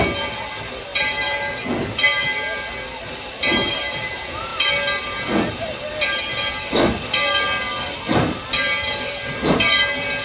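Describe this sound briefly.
Steam locomotive pulling out.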